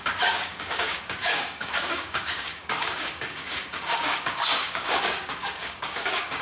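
A man breathing hard in quick, rhythmic breaths, about two a second, while doing mountain climbers on an exercise mat.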